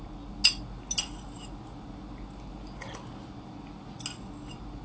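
Metal spoon clinking against a ceramic bowl, a few short sharp clinks with the loudest under a second in, with quiet eating sounds and a steady low hum.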